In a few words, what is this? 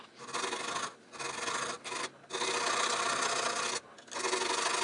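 file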